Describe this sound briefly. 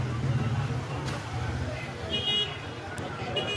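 Street traffic noise.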